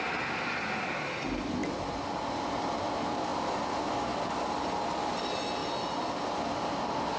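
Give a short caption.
W11-10X3000 mechanical three-roller symmetrical plate rolling machine running, its gearbox driving the two bottom rolls as a steel plate is bent around the top roll.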